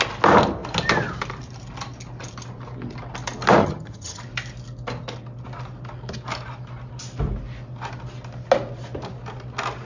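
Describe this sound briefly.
Irregular clicks, taps and knocks of hand tools and metal parts as an electrician works on a metal electrical box on a table.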